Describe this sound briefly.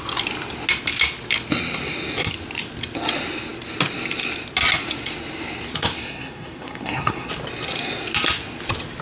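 Irregular metal clicks and clinks of a sight pusher tool being worked on a Smith & Wesson M&P Shield pistol slide.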